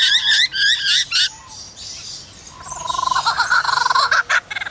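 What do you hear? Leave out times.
Superb lyrebird singing.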